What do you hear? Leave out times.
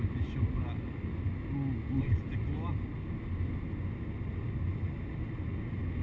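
Steady engine and road noise inside a Mercedes-Benz car's cabin at highway speed, with the windshield wipers sweeping washer fluid across the glass.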